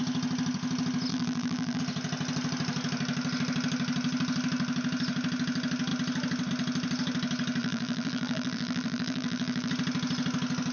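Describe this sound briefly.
Small 90 cc single-cylinder motorcycle engine idling steadily.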